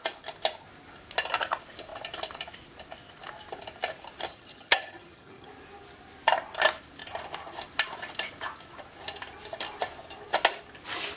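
Wheel center cap clinking and clicking against the wheel and lug nuts as it is fitted and pressed on by hand: irregular metallic clicks, a cluster right at the start and another near the end.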